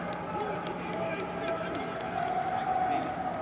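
Football practice chatter: several players and coaches calling and talking over one another, with scattered short, sharp clicks and claps.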